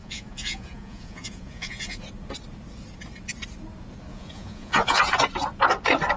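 Marker writing on a small whiteboard: faint, scattered short strokes at first, then a quicker run of louder strokes about two seconds before the end.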